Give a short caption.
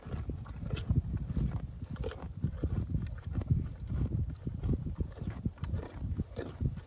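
A pony and dogs sniffing and breathing at close range, nose to nose, with scattered clicks.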